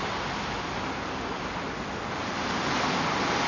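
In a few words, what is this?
ship's wake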